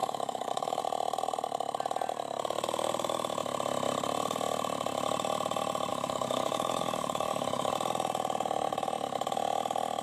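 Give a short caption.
New West 588 two-stroke chainsaw running at full throttle, cutting through a sono log with a steady engine note.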